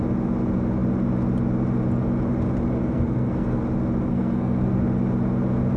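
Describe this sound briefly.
Car engine and road noise inside the cabin while driving: a steady, unchanging drone with a low hum.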